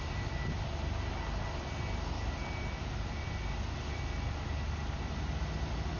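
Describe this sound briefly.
Heavy diesel engine of a crawler crane running steadily under load while it holds a steel barge section.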